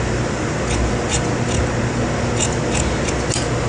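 Large tailor's shears cutting along the edge of a suit-fabric trouser panel on a cutting table: a few short snips of the blades, the sharpest about three and a half seconds in.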